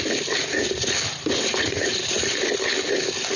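Coriander seeds and dried red chillies rattling and scraping against a clay pot as they are stirred while roasting, a dense run of small clicks.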